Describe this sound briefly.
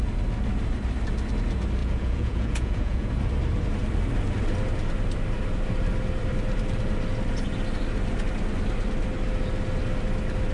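Claas Lexion 670 combine harvester running.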